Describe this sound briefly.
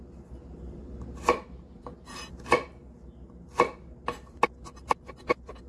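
Kitchen knife cutting potatoes, carrot and hot dogs on a wooden cutting board.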